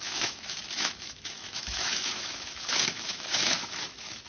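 Crinkly plastic wrapping being handled and pulled open: irregular rustling and crackling, loudest about three seconds in.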